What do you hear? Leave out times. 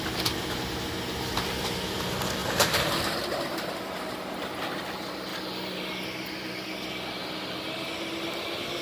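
Heavy construction machine clearing demolition debris, its engine running steadily. A few sharp knocks and clanks of debris come through.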